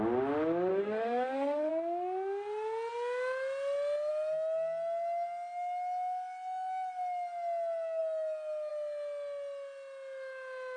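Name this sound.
siren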